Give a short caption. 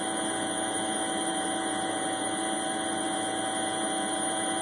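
A UH-1 Huey helicopter in steady flight, heard from aboard: its turboshaft engine and two-bladed rotor make a constant loud drone with several unchanging tones, low and high.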